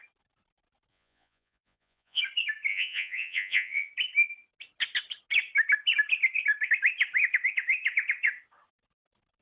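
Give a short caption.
Green leafbird (cucak ijo) singing loudly.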